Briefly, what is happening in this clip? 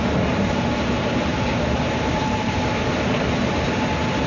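Bus cruising at highway speed, heard from inside the cabin: steady engine and tyre rumble with a faint constant whine.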